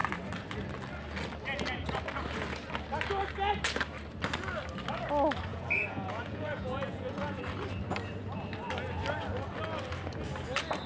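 Street hockey play on asphalt: sticks clacking against the ball and pavement in sharp knocks, sneakers running, and players shouting to each other.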